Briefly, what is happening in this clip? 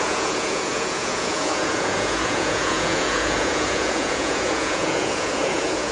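Handheld hair dryer blowing steadily.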